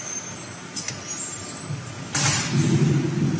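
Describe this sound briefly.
Factory machinery noise from a hydraulic coil-bending machine winding a red-hot steel bar.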